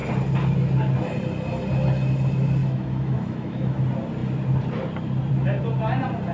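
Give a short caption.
Eating-place ambience: indistinct chatter from people nearby over a steady low hum, with light clatter of dishes.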